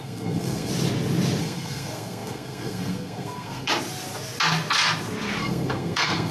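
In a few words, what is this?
carrom board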